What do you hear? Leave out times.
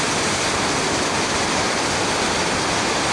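Steady, unbroken rush of water.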